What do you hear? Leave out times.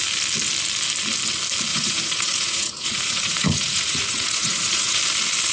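Food sizzling and frying in hot oil in a non-stick wok, stirred with a spatula, heard in several stretches broken by cuts.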